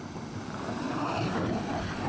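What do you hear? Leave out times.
Škoda Fabia driving slowly over packed snow as it comes up close.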